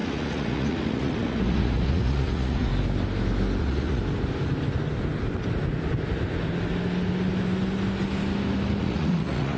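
Diesel locomotive engine working under load as it hauls a cement freight train, its note dropping about one and a half seconds in, then holding a higher steady tone before falling again near the end.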